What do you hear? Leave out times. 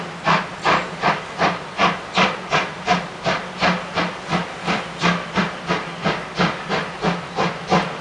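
DR class 52 two-cylinder 2-10-0 steam locomotive working hard with a loaded gravel train, its exhaust chuffing in an even beat.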